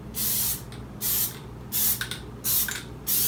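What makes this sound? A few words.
spray can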